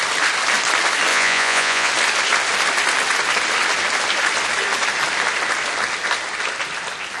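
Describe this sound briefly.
Audience applauding.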